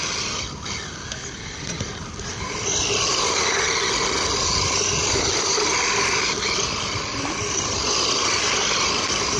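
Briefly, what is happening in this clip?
1:14-scale HSP Wild Wind rally RC car with a brushless electric motor driving through snow: the motor runs and the tyres churn and spin through the snow, getting louder and softer in several swells as the car turns and passes.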